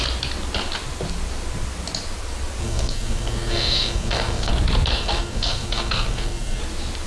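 Scattered computer mouse clicks, then a quick run of keyboard key presses in the second half.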